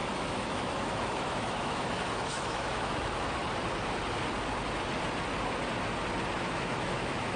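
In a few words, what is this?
truck engine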